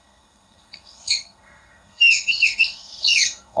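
Whiteboard marker squeaking in short, high, down-bending squeaks: one about a second in, then four quick ones as a box is drawn around an answer.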